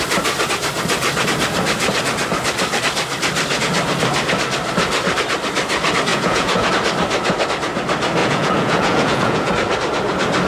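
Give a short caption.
The Flying Scotsman, an LNER Gresley A3 three-cylinder Pacific steam locomotive, working its train past with rapid exhaust beats and the clatter of wheels and coaches.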